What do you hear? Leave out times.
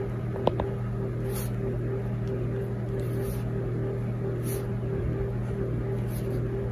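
A pen scratching across drawing paper in short strokes, over a steady electrical hum with a faint pulsing tone.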